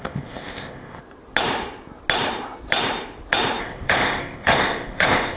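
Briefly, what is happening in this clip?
Steel hammer striking a ball punch held on a red-hot tong nib on the anvil, driving a cup into the jaw of a farrier tong.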